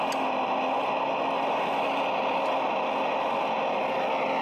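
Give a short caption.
Radio-controlled Liebherr R970 SME model excavator running: a steady mechanical whine with several held tones that waver slightly as the machine moves.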